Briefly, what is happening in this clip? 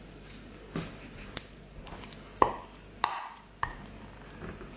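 Metal spoon clinking and scraping against a ceramic bowl while stirring a sticky mix of melted gummy bears and cornstarch: a handful of sharp clinks.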